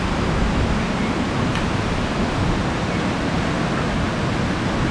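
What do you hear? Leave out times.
Steady rushing roar of a waterfall, an even wash of water noise.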